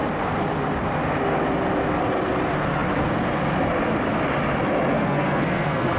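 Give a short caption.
Four-engine Boeing 747 freighter's jet engines at takeoff thrust during its climb-out, a loud, steady rumble.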